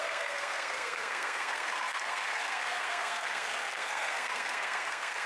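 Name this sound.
audience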